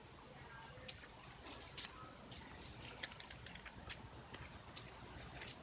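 Easter Egger hens pecking black oil sunflower seeds off the ground: quick faint clicks of beaks on seeds and soil, in bursts about two and three and a half seconds in.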